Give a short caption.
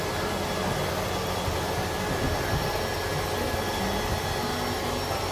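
Cordless drill running steadily with a whine, its long bit drilling out a broken exhaust manifold bolt in the cylinder head of a Cummins ISX15 engine.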